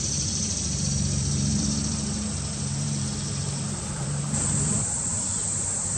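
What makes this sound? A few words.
insects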